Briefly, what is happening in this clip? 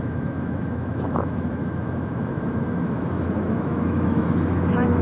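Electric motor and propeller of an RC Edge 540T aerobatic plane droning overhead.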